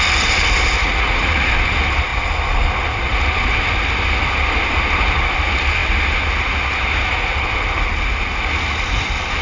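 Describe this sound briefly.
Wind buffeting the microphone of a camera riding down a hill at longboard speed, a steady low rush over the rolling roar of polyurethane longboard wheels on asphalt.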